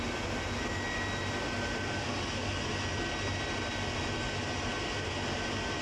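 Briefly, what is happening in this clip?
Steady running noise of factory machinery in a membrane keypad print shop: a low hum with a thin high whine that comes and goes.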